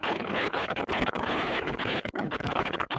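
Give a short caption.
Loud, steady wind rush on the microphone of a camera moving along at speed with a motor scooter.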